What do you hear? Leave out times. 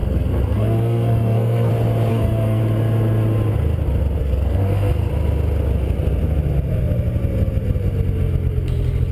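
Snowmobile engine running under throttle as the sled is ridden along a snow trail.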